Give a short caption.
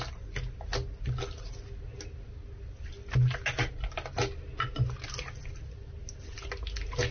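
Glossy black slime squeezed and pressed by hand in a glass dish, giving irregular wet clicks and pops.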